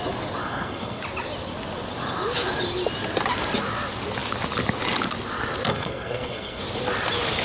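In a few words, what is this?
bird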